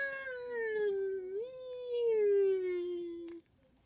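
One long, drawn-out vocal sound lasting about four seconds, its pitch sliding slowly downward with a brief lift in the middle before it stops.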